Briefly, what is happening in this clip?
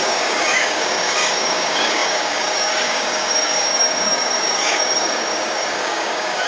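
Vacuum cleaner running steadily with a high whine as its floor head is pushed over carpet.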